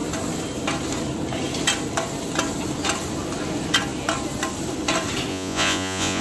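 Two metal ladles clanking and scraping against a wide wok as oyster omelette egg mixture is stirred and chopped, in irregular strikes about twice a second. Steady sizzling of frying runs underneath.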